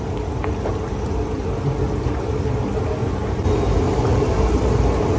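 Chicken changezi curry gravy bubbling at a hard boil in a large wide pan, a steady bubbling hiss with a few small pops.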